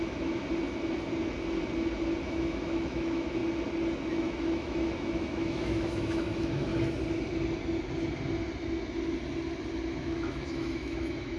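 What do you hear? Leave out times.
Steady electrical hum from equipment running on the batteries, most likely the inverter: one constant mid-pitched tone over a low rumble, with no break.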